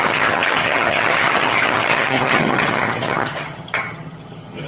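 Audience applauding in a hall, the clapping dying away about three and a half seconds in. A single knock follows shortly after.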